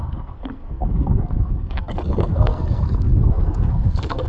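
Water splashing and dripping around an inflatable kayak being paddled, with wind rumbling on the microphone. The splashing gets busier and louder about two seconds in.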